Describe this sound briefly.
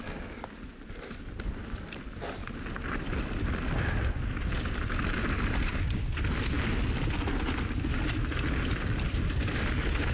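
Mountain bike riding fast down a wet, muddy dirt trail: heavy wind noise on the camera's microphone, with tyre noise on the dirt and scattered clicks and rattles from the bike.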